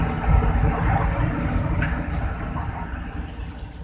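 Low engine and road rumble of a moving vehicle heard from inside the cab, with a faint hiss and a few light clicks; it fades out steadily over the last couple of seconds.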